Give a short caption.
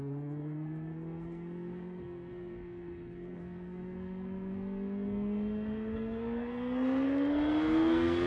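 Sport motorcycle engine accelerating hard.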